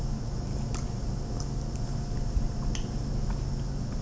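A person chewing a bite of chocolate candy, faint soft mouth clicks over a low steady room hum.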